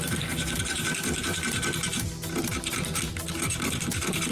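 Utility-knife blade scraping the crumbled foam surround and leftover glue off the rim of a loudspeaker's frame: quick, irregular scratching strokes with a short pause about two seconds in.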